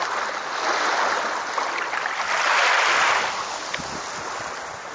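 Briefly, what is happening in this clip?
Small waves washing up onto a sandy beach and drawing back.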